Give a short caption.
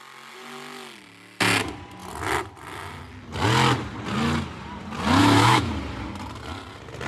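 Monster truck engines revving hard in repeated bursts, the pitch sweeping up and down over and over.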